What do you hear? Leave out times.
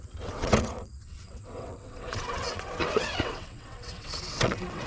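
Electric RC rock crawlers with Hobbywing Fusion SE 1800 motors driving over rough ground: a squealing motor-and-drivetrain whine with tyres scrabbling and many sharp knocks and clatters as they climb. Late on, a longer stretch of dense, steady scrabbling noise.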